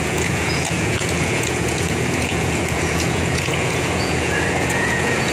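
Cat chewing a raw fish, faint irregular crunching clicks as it bites through flesh and bone.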